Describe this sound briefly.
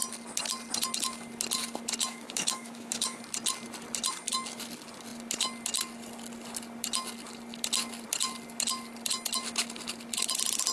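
Handheld embossing label maker stamping letters into plastic tape: a long, uneven run of sharp plastic clicks, often in close pairs as the grip is squeezed and released.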